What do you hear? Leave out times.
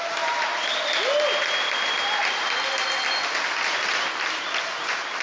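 Audience applause.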